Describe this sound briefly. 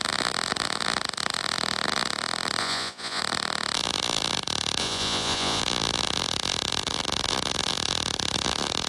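MIG welding arc from a YesWelder MIG-250 Pro running on 3/8-inch scrap plate at 22 volts and 7.3 meters per minute wire feed, with a steady crackle.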